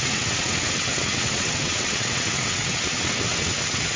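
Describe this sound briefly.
Granite block cutting saws running and cutting stone: a loud, steady hiss-like grinding noise.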